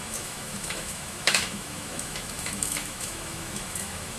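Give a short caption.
Scattered light clicks and taps of a plastic laptop case and a screwdriver being handled.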